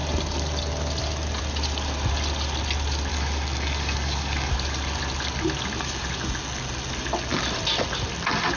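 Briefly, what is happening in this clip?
Water poured from a watering can into a galvanized tub of hot biochar, quenching it: faint pouring and trickling.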